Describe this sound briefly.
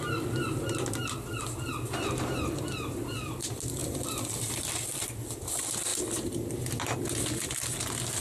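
Clear plastic bags around model-kit sprues crinkling and rustling as they are handled and slit open, with scattered sharp plastic clicks.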